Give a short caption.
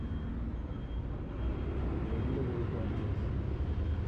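A motor vehicle running on the road, a steady low rumble mixed with road noise, with faint voices in the background.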